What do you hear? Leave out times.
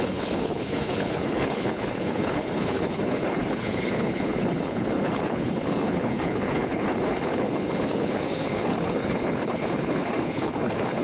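1980 Puch Maxi moped's single-cylinder two-stroke engine running at a steady cruise while the moped is ridden, a continuous buzzing drone with no change in pace.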